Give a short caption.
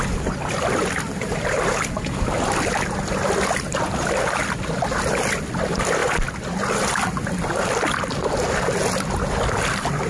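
Legs wading through knee-deep floodwater.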